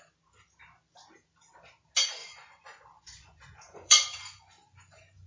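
Metal spoon clinking against a ceramic bowl twice, about two seconds apart, each clink ringing briefly, with soft spoon clicks in between.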